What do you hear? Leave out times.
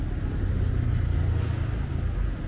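Road traffic.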